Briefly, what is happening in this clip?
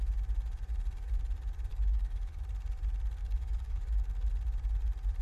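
Steady low rumble with a faint steady hum above it, unchanging throughout.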